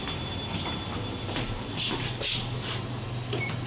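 Glass revolving door turning, with a low steady hum that grows in the second half and short scuffing sounds, the loudest about two and a half seconds in.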